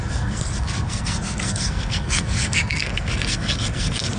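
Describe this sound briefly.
Small knife slicing and scraping as alligator hide is cut away from the leg.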